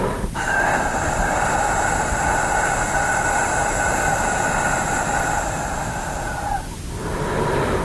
breathing into mic
air, human